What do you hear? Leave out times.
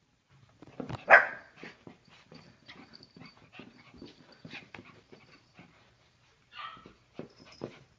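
Small dogs scuffling and tugging over a plush chew toy on a sofa and blanket: scrabbling paws and rustling fabric.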